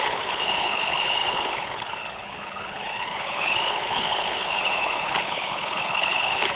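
RC car's motor and drivetrain whining, the pitch rising as it speeds up, holding, then falling as it slows, twice over, with tyre and ground noise under it. Two sharp knocks come in the second half.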